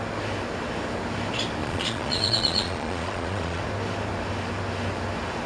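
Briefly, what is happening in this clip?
Steady rushing outdoor background noise.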